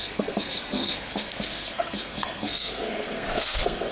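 Marker writing on a whiteboard: a run of short, faint strokes, with a brief louder rustle about three and a half seconds in.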